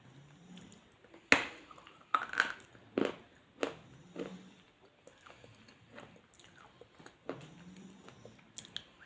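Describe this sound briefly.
Close-up biting and chewing of a crunchy food.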